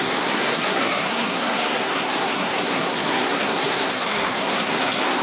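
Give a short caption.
Motorboat engine running steadily with a constant hum, under a rush of water and wind noise from travelling across the water.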